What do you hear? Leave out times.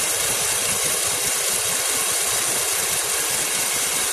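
Horizontal band sawmill blade cutting lengthwise through a large log: a steady hiss of the saw in the wood, with a faint high whine, unchanging throughout.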